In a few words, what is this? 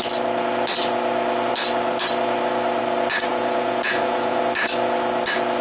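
hammer on anvil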